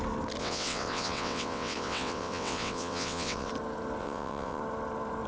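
Crinkling and crackling of a plastic soft-bait bag being rummaged through and handled, strongest from about half a second to three and a half seconds in, over a steady low hum.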